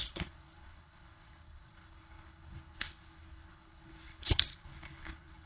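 Plastic glow stick being bent in the hands, giving a few short sharp cracks as the glass vial inside snaps to activate it: one at the start, one about three seconds in, and a quick pair about a second and a half later.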